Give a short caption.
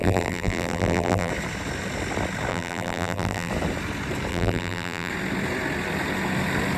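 Pickup truck engine idling: a steady low hum under irregular rumbling noise.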